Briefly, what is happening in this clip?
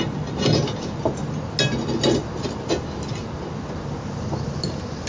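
Steel leaves of an old carriage leaf spring clinking, knocking and scraping against each other as they are handled and pulled apart.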